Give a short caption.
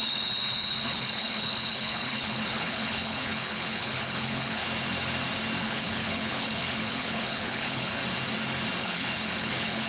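Vickers Vanguard's Rolls-Royce Tyne turboprop engines running on the ground with a steady high whine.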